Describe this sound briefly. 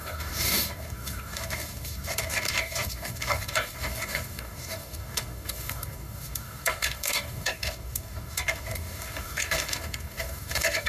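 Plastic engine cover of a Kia Optima being set back in place by hand, with scattered light clicks and taps, over a faint steady low hum.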